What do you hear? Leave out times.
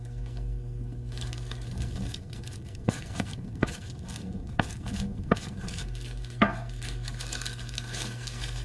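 Kitchen food-prep sounds over a steady low hum: clatter and clinks of a metal fork and tin can as luncheon meat is prised out.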